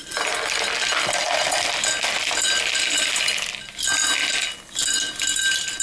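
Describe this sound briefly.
Popcorn and loose unpopped kernels poured from a glass microwave corn popper into a plastic bowl.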